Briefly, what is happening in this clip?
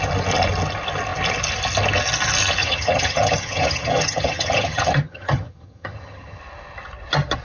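Mini electric makeup-brush washing machine spinning a brush in hot soapy water.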